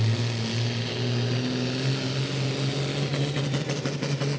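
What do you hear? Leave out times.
Diesel pulling tractor running flat out under load as it drags the weight sled, with a steady, loud engine note.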